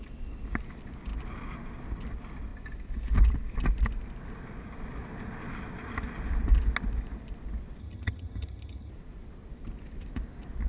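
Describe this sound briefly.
Movement noise of a camera travelling fast along a dirt forest trail.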